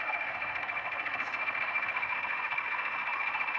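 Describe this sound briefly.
Model Class 20 diesel locomotive's DCC sound decoder playing a Legomanbiffo Class 20 engine sound through a slim iPhone-type speaker as the model runs: a thin diesel running sound with little bass and a steady high tone through it, growing louder as the loco comes closer.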